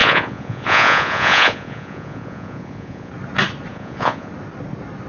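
Thin clear plastic film crinkling as it is peeled off a phone case, in two rustling swishes, then two sharp clicks as a phone case is pressed and snapped onto a smartphone.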